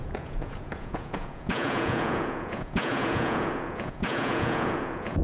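Quick running footsteps on a hall floor during a sprint run-up to a vaulting box. Then three loud, sudden crashing thuds about a second and a quarter apart, each hanging on for about a second, before the sound turns muffled near the end.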